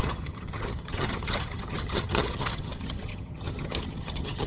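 Plastic parts bag crinkling and rustling with small irregular crackles as it is handled and its staples are pulled out to open it.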